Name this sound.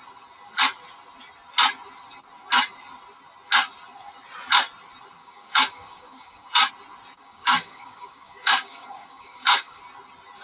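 timer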